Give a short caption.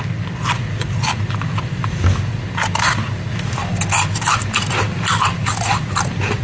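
Powdery ice crunching and crackling as gloved hands squeeze and crumble a packed lump of it, a dense run of small irregular crunches over a low steady hum.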